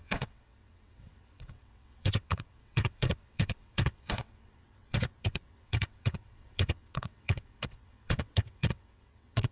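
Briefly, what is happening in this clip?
Computer keyboard being typed on: quick, uneven runs of key clicks.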